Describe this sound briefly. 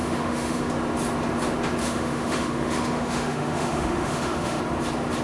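Multi-blade cartridge razor scraping through a week's stubble on the neck under shaving foam.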